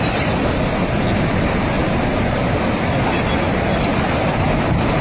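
Teesta River in flood: fast floodwater rushing around a concrete pillar, a steady, even rushing noise. The river is at its danger level and still rising.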